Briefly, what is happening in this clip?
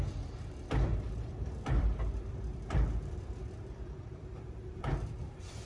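Steam locomotive 99 7237-3, a Harz narrow-gauge 2-10-2 tank engine.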